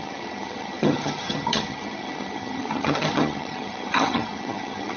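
Electric rice cooker's hinged lid shut with a sharp clunk about a second in, then a few lighter clicks and knocks as the cooker is handled and its control panel pressed.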